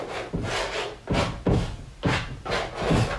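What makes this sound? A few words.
canvas painting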